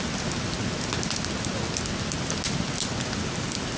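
Wood campfire crackling quietly, with scattered sharp pops and one louder snap about two and a half seconds in.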